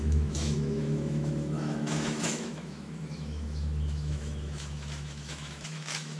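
Plastic tarp crinkling and rustling in short bursts as it is handled and worked at a corner, over steady low tones.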